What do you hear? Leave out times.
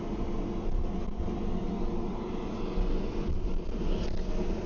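Scania OC09 five-cylinder CNG engine of a Scania Citywide low-floor city bus running steadily under way, heard from inside the passenger cabin as a continuous low drone with road rumble.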